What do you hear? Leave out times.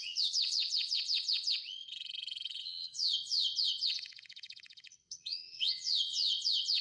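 Domestic canary singing in long rolling trills: fast runs of repeated notes that change pattern from phrase to phrase.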